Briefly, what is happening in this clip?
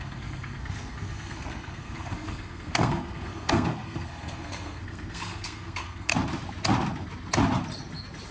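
About six heavy chops of a fish-cutting knife through a large wallago catfish (aattu vaala), irregularly spaced: five in close succession and one more after a pause, over a steady low hum.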